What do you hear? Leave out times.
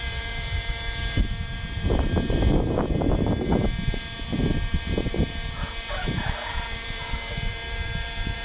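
Radio-controlled model helicopter in flight, its motor and rotor giving a steady whine.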